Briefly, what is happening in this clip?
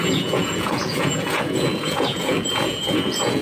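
Cow being milked by hand: jets of milk squirting in quick succession into a metal pail already part-filled with foamy milk.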